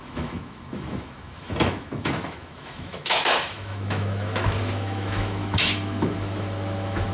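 Sharp clicks and knocks of doors and fittings being handled in a small room, loudest as a quick double click about halfway through and again near the end. Right after the double click a steady low electrical hum starts and keeps going.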